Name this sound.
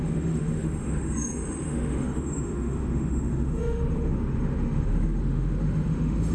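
bus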